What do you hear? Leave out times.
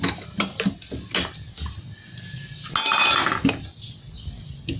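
Hand tools clicking and clinking against the clutch shoes and spring of a small power-sprayer engine.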